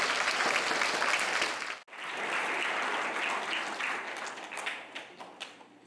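Audience applause, many hands clapping together. It cuts out for an instant about one and a half seconds in, then carries on and dies away near the end.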